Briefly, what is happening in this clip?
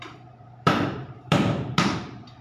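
A large floor tile being struck to bed it into fresh mortar: about a dozen sharp knocks in uneven groups, each ringing briefly.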